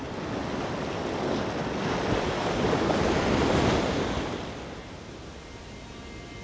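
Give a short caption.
Ocean surf.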